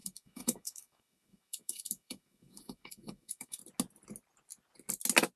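Utility knife cutting the paper seal strip on a cardboard box: irregular short scrapes and clicks of the blade and box being handled, the loudest near the end.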